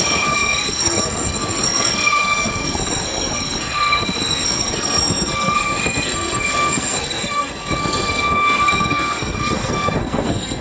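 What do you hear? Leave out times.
The scenic train's steel wheels squeal against the rails on a curve. It is a steady, high-pitched ringing squeal with several overtones over the low rumble of the running cars.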